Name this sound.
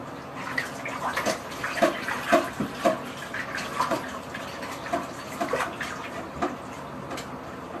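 water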